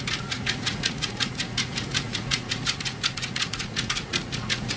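Electric treadmill running with a steady motor hum, while a Cardigan Welsh Corgi's paws tap the moving belt in a quick, even rhythm, about six footfalls a second, as she trots at 4 miles per hour.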